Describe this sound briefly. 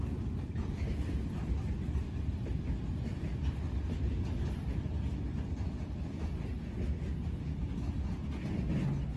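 Freight train of covered and tank wagons rolling past close by, its wheels rumbling and clattering on the rails. The sound fades away as the train moves off.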